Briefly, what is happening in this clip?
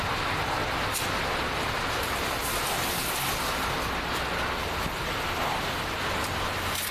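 A queue of cars idling and creeping along inside a concrete parking garage: a steady low engine hum with road noise, and a few light clicks.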